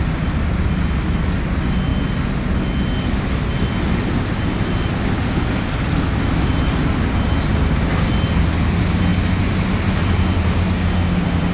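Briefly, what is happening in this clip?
Heavy diesel work machinery running steadily under load.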